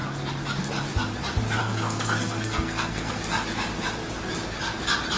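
Pug puppy panting, with quick sharp clicks of its claws on the polished stone floor as it scampers about.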